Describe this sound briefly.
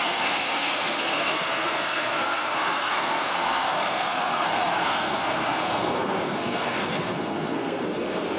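Southwest Boeing 737-800's twin CFM56 turbofans at takeoff thrust during the takeoff roll: a loud jet roar with a high fan whine on top.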